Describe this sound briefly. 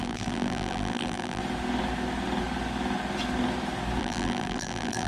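Forks tapping and clinking against plates while eating, a scattering of short, light clicks over a steady background hum.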